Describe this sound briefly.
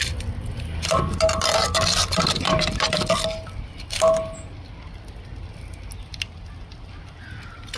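Metal tongs clinking and tapping against the rim of a stainless steel saucepan as chicken pieces are dipped in barbecue sauce.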